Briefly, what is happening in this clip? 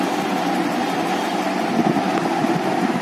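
Steady mechanical hum, like a room fan or air conditioner running.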